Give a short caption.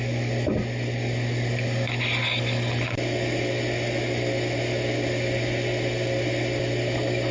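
Steady low hum in the background.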